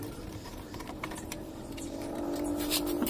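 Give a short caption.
Scattered light clicks and taps as a plastic fairing fastener on a Yamaha R15 V3 is worked loose by hand.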